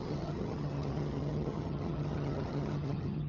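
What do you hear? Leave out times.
Small automatic motor scooter running at road speed: a steady engine hum under constant wind rush on the microphone. Loudness holds even throughout.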